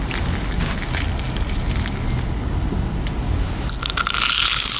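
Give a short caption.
Crispy crumb-coated crust of a fried cheese potato stick crunching as it is broken or bitten open.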